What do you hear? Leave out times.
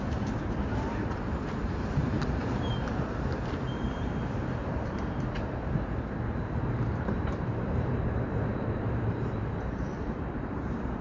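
Steady low rumble of outdoor traffic and vehicles, with faint, indistinct voices in the background.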